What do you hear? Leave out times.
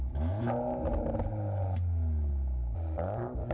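Cupra Ateca 2.0 TSI turbocharged four-cylinder revved through its exhaust.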